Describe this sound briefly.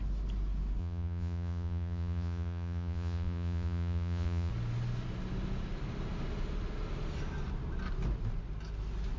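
Nissan NV200's 1.5 dCi four-cylinder diesel running steadily on the road with a constant low rumble.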